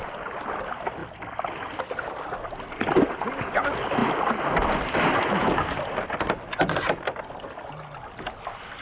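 A sea kayak being paddled through choppy water: paddle blades splashing and water washing against the hull, with a few sharp knocks about two-thirds of the way through.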